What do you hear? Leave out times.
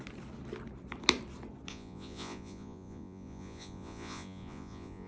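Handling of a quilted leather Chanel flap bag: scattered soft taps and clicks as the flap is pressed down and the clasp worked.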